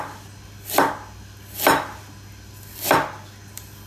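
Kitchen knife chopping down onto a cutting board: four separate sharp chops, about one a second.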